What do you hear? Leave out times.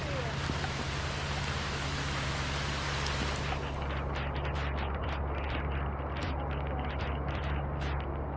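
Steady rain and surf making an even hiss.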